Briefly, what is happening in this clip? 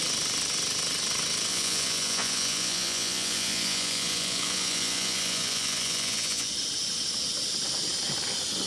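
Tiny butane-fired Philcraft V-twin marine steam engine running fast, with a steady hiss from its burner and steam.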